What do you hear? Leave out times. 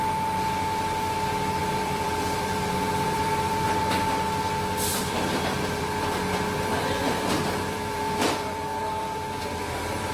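Continuous namkeen fryer and extruder machine running: a steady motor and conveyor drone with a constant high whine over a low hum, and a few brief sharp clicks.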